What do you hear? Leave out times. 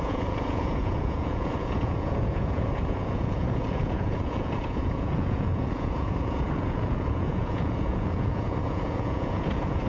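A vehicle driving along a rocky dirt trail, heard from a camera mounted on its side: a steady low rumble of the engine and tyres rolling over dirt and gravel, with no change in pace.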